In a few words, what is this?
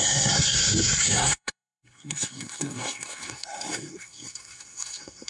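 baby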